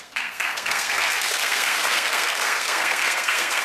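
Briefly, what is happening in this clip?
Audience applauding. A few scattered claps come first.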